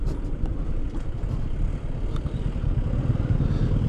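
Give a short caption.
Motorcycle engine running at low speed with the engines of tourist jeeps close by: a steady low rumble. The jeeps have a loud, bus-like engine sound.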